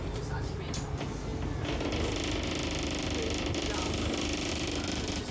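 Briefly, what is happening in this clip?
Ride inside a Scania N230UD double-decker bus on the move: steady low rumble from its five-cylinder diesel engine and the road.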